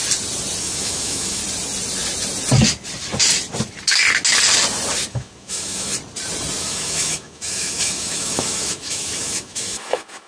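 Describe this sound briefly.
Aerosol spray paint can hissing in several bursts.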